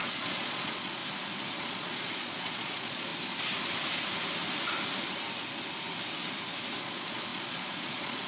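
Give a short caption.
Food sizzling as it fries.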